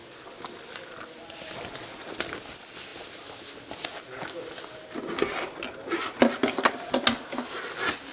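Rubber insulating gloves being pulled on and a plastic face visor being handled: soft rubbing at first, then irregular clicks and knocks in the second half as the visor is picked up and lifted.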